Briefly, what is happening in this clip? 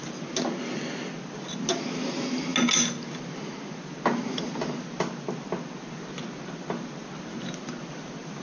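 Irregular metal clicks and clinks of hand work on a small outboard motor's flywheel hub: the lock washer and lock nut being fitted and a ratchet wrench set on the nut.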